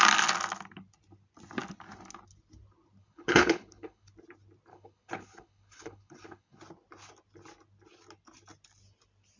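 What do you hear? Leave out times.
Handling noises from a Henry vacuum cleaner that is switched off: scattered clicks, knocks and thunks of its plastic body, lid and hose.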